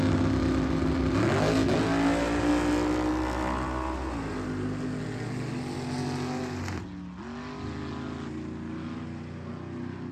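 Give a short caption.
Drag race cars launching off the line and accelerating hard down the strip, the engine note climbing in pitch in repeated upward sweeps.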